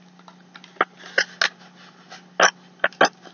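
Handling noises from a stick of grip wax and its small cardboard box: about seven short, light clicks and taps, scattered through the second half.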